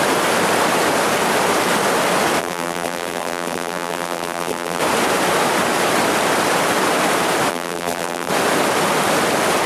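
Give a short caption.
Small waterfall cascading over boulders into a pool of a mountain headwater stream: a steady, loud rush of water.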